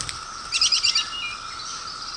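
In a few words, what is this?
songbird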